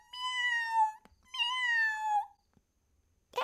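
A woman imitating a cat: three high, drawn-out meows in a row, each sliding down in pitch at the end.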